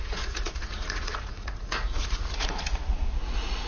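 Plastic wiring-harness plugs being unclipped by hand, with small clicks and rustling of the wires and rubber shroud. One sharper click comes about two seconds in.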